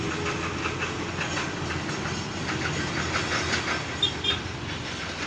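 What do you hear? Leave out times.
Road traffic noise: a heavy truck pulling a low-bed trailer loaded with a tracked excavator runs along the road, with other vehicles passing. The noise is loud and continuous.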